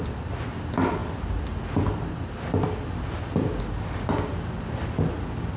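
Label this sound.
footsteps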